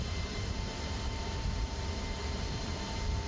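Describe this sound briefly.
Steady aircraft engine roar filling a transport plane's cargo hold: a deep rumble with a constant high whine.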